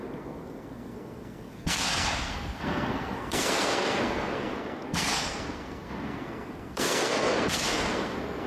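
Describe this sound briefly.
Consumer aerial fireworks bursting overhead.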